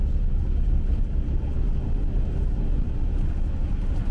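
Steady low rumble of an intercity coach on the move, heard inside the passenger cabin: engine and road noise.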